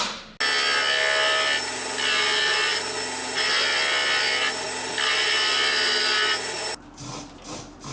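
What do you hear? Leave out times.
Small metal lathe cutting a cast aluminium part: a loud, steady, hissing cut.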